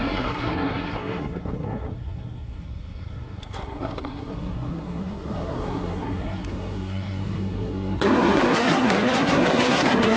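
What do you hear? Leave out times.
Honda Vario 125 scooter being ridden: its engine note rises as it picks up speed.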